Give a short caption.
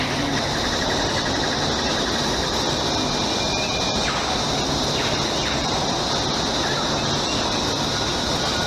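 Garden birdsong: many short, scattered chirps and calls over a steady high insect drone.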